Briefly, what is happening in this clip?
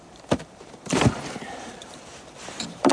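A knife cutting through a ballistic gel block, with short scraping and light knocks.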